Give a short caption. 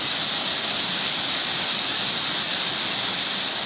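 Two-tiered waterfall pouring over rock ledges: a steady rush of falling water.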